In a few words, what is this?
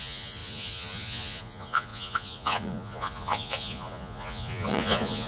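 spray can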